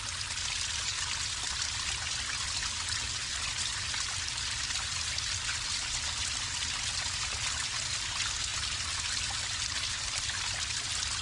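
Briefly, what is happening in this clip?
Small cascade of water pouring steadily into sand, an even, unbroken trickling and splashing.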